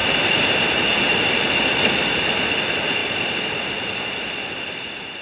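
Steady outdoor background hiss with a high, even band running through it, fading out near the end.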